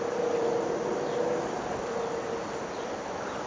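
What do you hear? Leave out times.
Steady drone of insects in the field.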